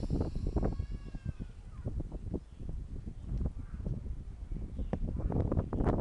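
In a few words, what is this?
air hiss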